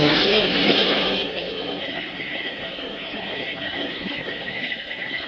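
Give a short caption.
A swimmer doing the crawl in a pool.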